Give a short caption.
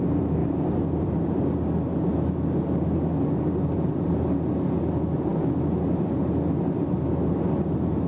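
Steady cabin noise of an Airbus A321 climbing after takeoff: the drone of its jet engines and the rush of air, heard from inside the cabin. It is low and even, without change.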